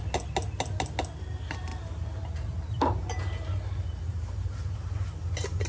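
Rapid light clinks, about six a second, of a plastic cup knocking against the aluminium paint cup of a gravity-feed spray gun as paint is poured in, then a few more clinks near the end as the metal lid goes onto the cup. A steady low hum runs underneath.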